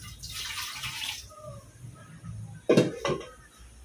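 A brief rush of pouring or splashing water lasting about a second, then two sharp clanks as a stainless steel bowl is set down on a stack of bowls, about three seconds in.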